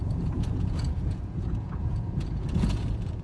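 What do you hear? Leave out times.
Car driving along a road, heard inside the cabin: a steady low rumble of engine and road noise, with a few light knocks and rattles scattered through it.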